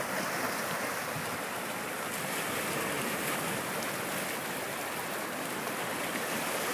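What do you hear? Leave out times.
Small sea waves washing and splashing against shoreline rocks, a steady surf hiss, with some wind on the microphone.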